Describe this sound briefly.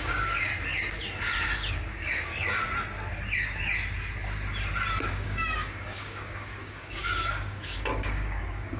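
Ringneck parakeets chirping in short, repeated calls.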